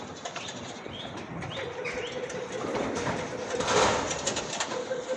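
Birds cooing and chirping, with a few short rising chirps in the first half and a louder brief sound about four seconds in.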